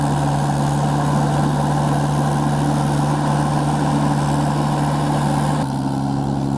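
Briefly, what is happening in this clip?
Mahindra tractor's diesel engine working under load as it drives steel cage wheels through puddled paddy mud.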